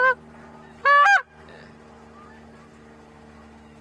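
Loud Canada goose honks: a held honk cuts off just after the start, then a single honk about a second in and another near the end, each breaking upward in pitch partway through. A faint steady hum sits underneath.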